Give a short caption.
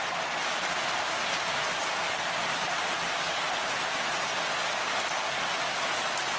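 Steady rain falling.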